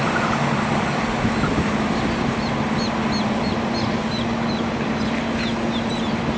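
KRL Commuter Line electric multiple unit running past at a distance, a steady low hum over an even rumble. From about two and a half seconds in, a small bird chirps repeatedly in short, high notes.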